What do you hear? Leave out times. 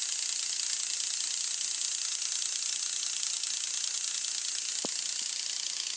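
LEGO Technic electric motors and gear trains whirring steadily with a high hiss.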